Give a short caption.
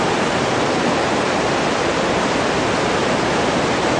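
Steady rush of a whitewater river in a gorge, an even, unbroken roar of water.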